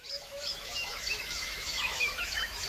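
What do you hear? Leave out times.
Several wild birds chirping and calling at once.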